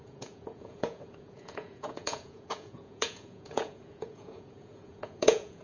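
Thin plastic drink bottle crackling and clicking in the hands as cord is threaded through holes in its side: about a dozen irregular sharp clicks, the loudest near the end.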